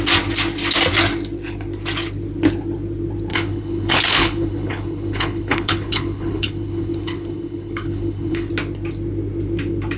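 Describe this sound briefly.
Clattering, scraping and rustling from household items being handled during housework, in dense runs of short strokes, over a steady low hum.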